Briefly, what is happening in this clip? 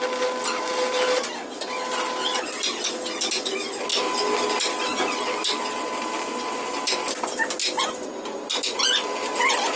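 A machine running steadily with a constant whine.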